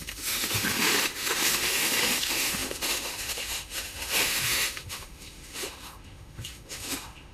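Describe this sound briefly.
Person eating lo mein and fried rice: quiet chewing with many light clicks.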